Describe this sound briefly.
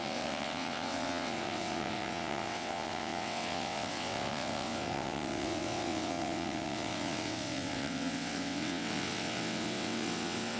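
Lifted mega truck's engine revving hard, its pitch rising and falling over and over as the big tyres spin through dirt.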